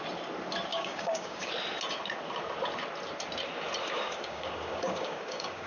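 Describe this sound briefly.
Steaming hot water poured from a small metal kettle: a light trickle of liquid with scattered clinks and taps of metal cookware.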